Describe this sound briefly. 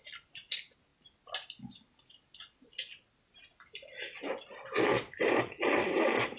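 A person eating rice noodles: soft chewing and small wet mouth clicks.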